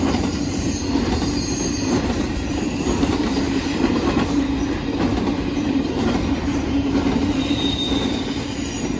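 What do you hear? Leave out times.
Double-stack container freight train passing close by at speed: a steady, loud rumble and clatter of wheels on rail, with a few faint, high wheel squeals.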